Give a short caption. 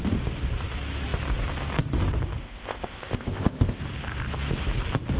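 Aerial fireworks display.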